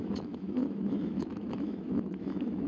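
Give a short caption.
Mountain bike riding fast down a rough dirt singletrack: wind rushing over the bike-mounted camera's microphone, with scattered clicks and knocks as the bike rattles over roots and rocks.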